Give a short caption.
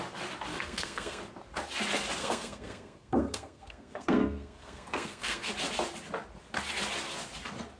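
Paint roller rolling glue over the back of a stiff sheet of wallpaper, in irregular swishing strokes, with the heavy paper rustling and crinkling as it is handled and folded, and a few light knocks.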